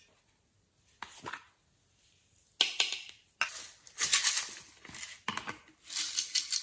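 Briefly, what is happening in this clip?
Hands handling small plastic cases and a soft piping bag: irregular clicks, taps and short rustles as the containers are opened and emptied over a tray of slime.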